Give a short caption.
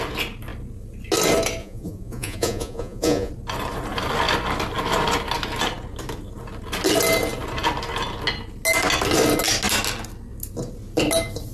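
In-shell almonds dropped by the handful into a glass footed jar, clattering and clinking against the glass in irregular bursts, with softer rattling of nuts being gathered up between.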